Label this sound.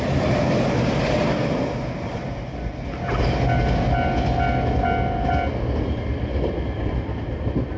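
railroad crossing bell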